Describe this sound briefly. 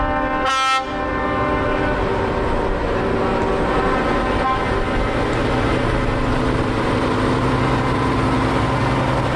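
Passing trucks sounding multi-tone air horns over diesel engine noise.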